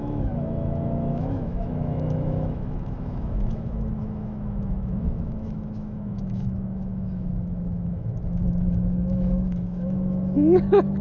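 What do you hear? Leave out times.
Dodge Challenger SRT Hellcat Redeye's supercharged 6.2-litre V8 running continuously under way on a wet track, its engine speed drifting gently up and down.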